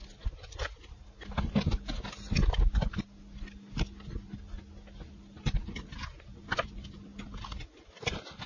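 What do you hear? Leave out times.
Scattered small clicks, taps and knocks of hands and a small screwdriver working inside an opened MacBook Pro, as its logic board is unscrewed and lifted out of the aluminium case.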